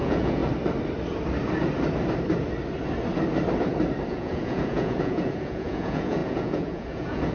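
A New York City subway train on the IRT Lexington Avenue line running through the station: a loud, steady noise of wheels on rails that starts to die down near the end.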